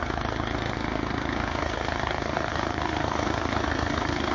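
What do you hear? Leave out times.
Helicopter coming in to land.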